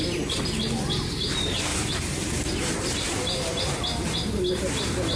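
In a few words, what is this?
chirping animal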